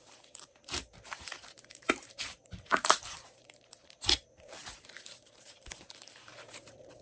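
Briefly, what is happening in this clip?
Hands kneading and squeezing glossy slime: irregular sticky crackles, snaps and pops as the slime is pressed and pulled apart.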